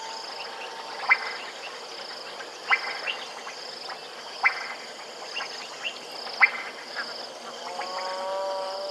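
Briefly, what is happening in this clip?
Frogs calling.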